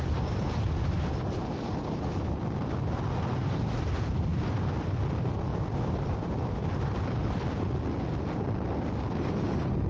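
Steady, loud wind noise buffeting a helmet-mounted camera's microphone in skydiving freefall. Near the end the highest part of the hiss thins slightly as the parachute opens and the airspeed drops.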